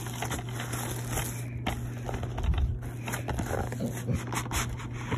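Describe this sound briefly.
Clear plastic shrink wrap being pulled off a DVD case: irregular crinkling and crackling of the film.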